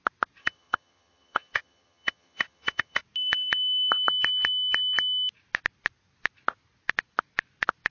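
Smartphone touchscreen keyboard clicking as someone types a text, irregular taps a few per second. In the middle a single steady high beep is held for about two seconds over the typing.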